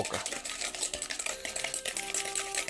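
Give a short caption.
Rapid clicking of a utensil against a bowl as egg and sugar are stirred and beaten together by hand.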